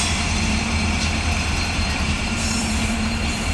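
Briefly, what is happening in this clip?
Indian Railways LHB passenger coaches rolling past on the rails.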